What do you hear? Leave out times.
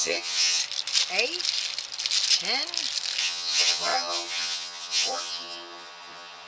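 Clear plastic bags holding silicone molds crinkling and rustling as they are picked up and laid down one after another.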